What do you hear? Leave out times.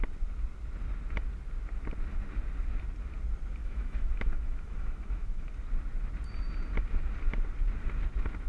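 Wind buffeting a helmet-mounted action camera's microphone as a road bike rolls along at riding speed: a steady low rumble under a hiss, with frequent small clicks and knocks.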